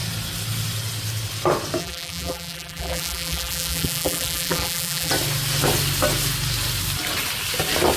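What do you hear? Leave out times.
Shell-on shrimp sizzling in a wok with oil and chili satay paste, stirred with a spatula that scrapes and knocks against the pan, with sharper clacks now and then.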